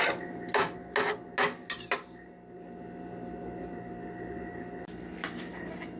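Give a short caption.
A spoon stirring thick chili meat sauce in a cooking pot, scraping and knocking against the pot in uneven bursts.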